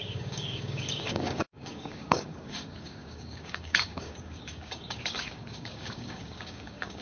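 Dry coconut palm fronds rustling and clicking as the leaflets are handled and woven, with scattered sharp ticks from the stiff leaflets.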